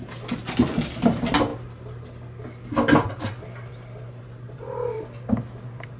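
Young Bengal kittens play-fighting: scuffling with a few short mews and squeaks, loudest a little over two and a half seconds in, and a brief mew about four and a half seconds in.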